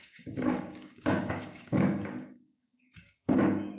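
A deck of oracle cards being shuffled by hand, in about four short rustling bursts of cards flicking against each other, the last one the loudest.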